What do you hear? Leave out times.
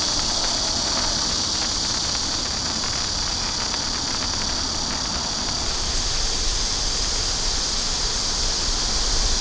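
Light rain pattering on a camp tarp.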